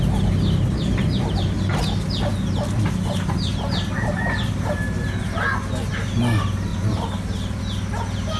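Chickens clucking, with a run of quick, high, falling chirps, over a steady low hum.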